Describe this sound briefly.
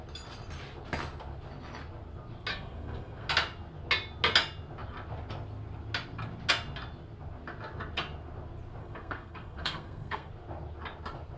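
Irregular metallic clinks and knocks of a wrench working the engine-mount bolts on a tofu grinder's steel frame, tightening them to set the V-belt tension.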